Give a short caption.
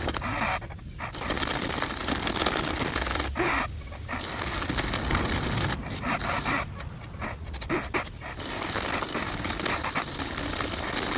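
Huina 1594 RC excavator's electric motors and gears whining as it works its arm and bucket into a dirt pile, with dirt scraping. The noise stops briefly several times and picks up again.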